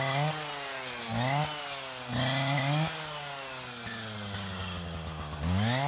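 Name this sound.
brushcutter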